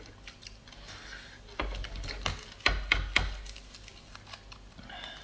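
Oyster knife prying open a raw oyster: the metal blade scraping and clicking against the hard shell, with a burst of sharp cracks between about one and a half and three and a half seconds in.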